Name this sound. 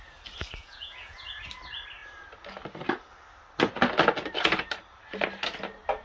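plastic boxes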